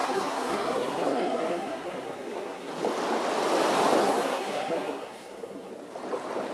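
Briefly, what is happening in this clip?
Surf breaking and washing up a sandy beach.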